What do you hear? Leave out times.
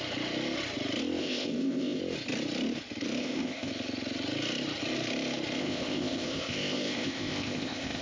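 2021 Sherco 300 SEF Factory's single-cylinder four-stroke engine running under the rider's throttle, its pitch rising and falling as it is revved and backed off.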